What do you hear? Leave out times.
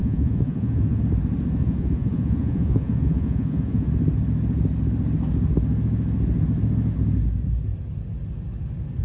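1969 Dodge D200 pickup's engine running while the truck creeps forward a short way.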